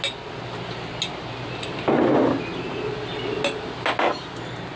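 A metal spoon and a glass jar clinking as they are handled and set down: a couple of sharp clinks at the start, another about a second in, a short scrape or rustle about two seconds in, and three more clinks near the end.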